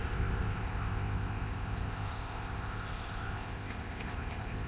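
Diesel engine of a tracked excavator carrying an auger drill, idling steadily with a low, even hum.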